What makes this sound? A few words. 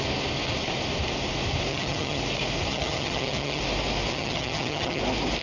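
engine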